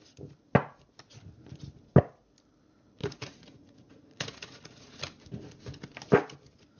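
Tarot cards being shuffled by hand: a few sharp slaps of the deck, then a quick patter of cards flicking and sliding, and two louder snaps near the end.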